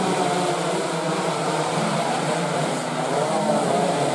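A pack of stock 116 cc two-stroke underbone racing motorcycles running at high revs as they race past together, many engine notes overlapping and shifting in pitch.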